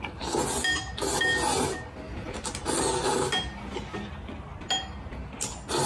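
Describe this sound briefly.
A person slurping rice noodles from a bowl in several short, noisy slurps, with chopsticks clicking against the ceramic bowl.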